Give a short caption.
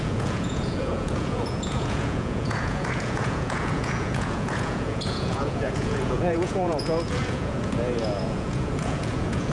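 Basketballs bouncing on a hardwood court as several players dribble and shoot, with repeated short thuds and scattered short high squeaks, over a steady low rumble and voices echoing in a large hall.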